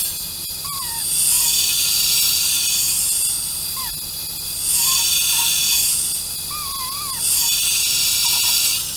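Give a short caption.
Handheld sonic vibrating device running with its tip pressed against an ultrasonic probe.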